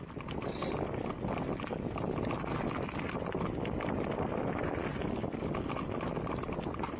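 Mountain bike rolling along a dirt trail: tyres crunching over dirt and fallen leaves, with irregular rattles and clicks from the bike and wind rushing over the microphone.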